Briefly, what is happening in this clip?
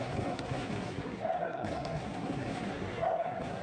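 A basketball bouncing repeatedly on an indoor court.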